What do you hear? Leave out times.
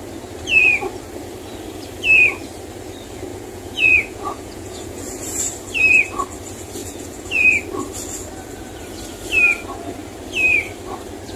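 A bird calling.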